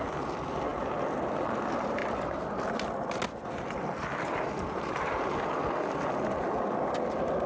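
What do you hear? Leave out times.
Skateboard wheels rolling on asphalt, a steady rolling rumble, broken by a few sharp clacks of the board.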